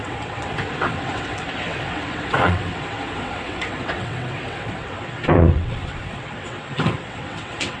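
Metal kitchen utensils knocking: a slotted spoon and a ladle against an aluminium wok, a metal strainer and a batter bowl, a few separate knocks, the loudest about five and a half seconds in, over a steady background hiss.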